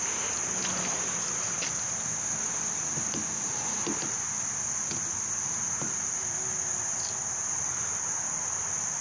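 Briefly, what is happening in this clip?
A steady, high-pitched chorus of insects that drones on without a break, with a few faint clicks and taps now and then.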